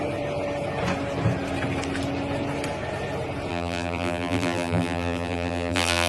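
Forestry harvester head running with a steady mechanical hum. Its chain saw is cutting at the very start, stops, then cuts again about five and a half seconds in with a loud noise.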